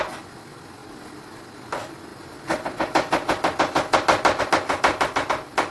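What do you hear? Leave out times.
Kitchen knife chopping okra on a cutting board.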